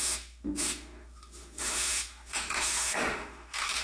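Aerosol spray can of satin black rust-stop paint hissing in a series of short bursts onto a radiator, with one longer spray past the middle.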